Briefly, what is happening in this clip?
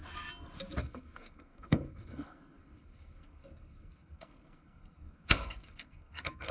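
Hand tools clinking, knocking and scraping on a brake caliper as screwdrivers are levered between pad and rotor to push the caliper piston back into its bore. The knocks come irregularly.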